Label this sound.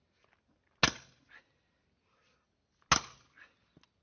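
splitting wedge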